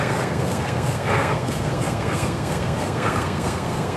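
A person breathing hard from exertion, a soft noisy breath about once a second, over a steady low rumble.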